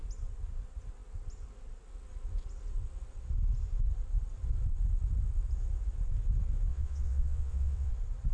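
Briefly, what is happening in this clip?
Honeybees buzzing around an open nuc box.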